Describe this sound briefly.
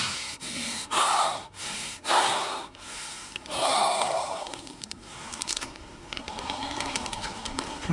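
A man breathing hard and ragged.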